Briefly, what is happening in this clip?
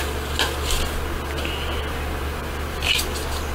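Stack of baseball cards being flipped through by hand, each card sliding off the pile with a faint flick.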